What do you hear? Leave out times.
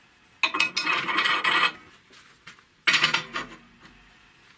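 Steel parts of a homemade hydraulic press frame being handled and fitted on a steel workbench: scattered clanks, clinks and scrapes as the channel crossbar and steel pins go into the uprights.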